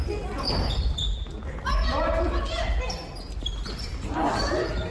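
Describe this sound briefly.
Badminton rally in a gym hall: rackets striking the shuttlecock and footsteps on the wooden floor, with players' voices and calls echoing around the hall.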